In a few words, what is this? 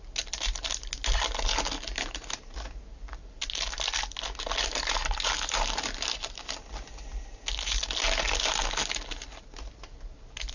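card pack wrapper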